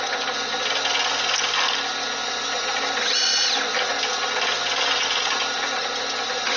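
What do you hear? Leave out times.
Drill press running steadily while a CNC rotary table drills a ring of six holes in a small disc.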